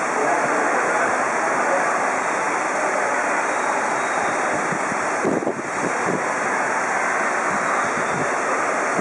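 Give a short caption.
Steady rushing noise with no change in level, broken by a few faint clicks.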